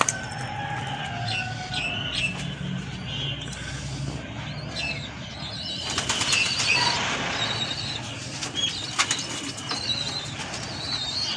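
Pigeon wings flapping and clapping in several short bouts, the loudest just after the start and another cluster past the middle, while small birds chirp in short calls throughout.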